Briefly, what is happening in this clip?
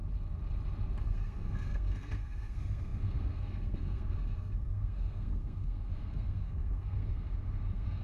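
Wind buffeting the microphone of an action camera on a wingfoil rig, a loud, steady low rumble, with water rushing and splashing as the foil board skims across the loch.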